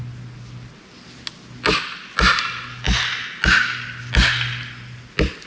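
Seven hard blows struck into the base of a hemlock being felled, sharp and ringing, one every half to three-quarters of a second from about one and a half seconds in.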